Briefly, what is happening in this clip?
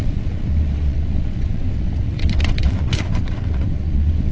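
Car driving, a steady low rumble of engine and road noise.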